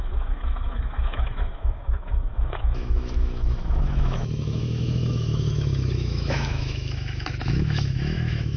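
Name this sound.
motorcycle engine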